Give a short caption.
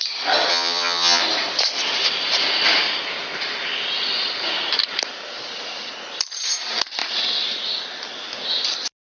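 Sharp cracks of a .22 PCP air rifle firing over a steady background hiss.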